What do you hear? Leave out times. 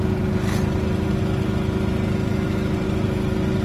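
Vehicle engine running steadily at constant speed, an even drone that holds the same pitch throughout with no revving.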